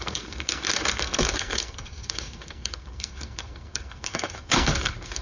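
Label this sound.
plastic wrap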